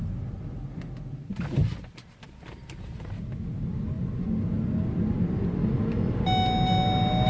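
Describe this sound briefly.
Cabin sound of a 2012 Ford Focus Electric pulling away hard from a stop: the drivetrain is nearly silent, so what is heard is tyre and road noise rumbling louder and louder as the car gathers speed.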